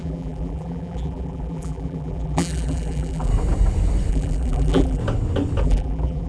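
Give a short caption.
Inside a Keisei 3600 series electric commuter train.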